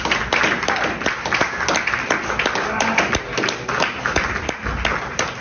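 A small audience applauding, the separate hand claps quick and irregular.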